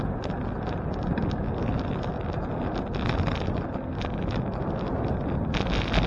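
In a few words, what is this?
wind noise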